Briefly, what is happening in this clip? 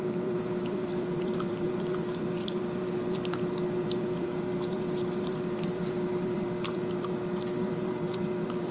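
Small electric motor turning a wall-mounted painted disc: a steady hum with several steady tones and scattered faint ticks.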